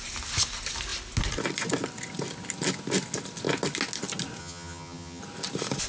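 Cardstock pieces being handled and laid onto a card base: faint paper rustling with scattered light taps and clicks as the panels are picked up, shifted and pressed down.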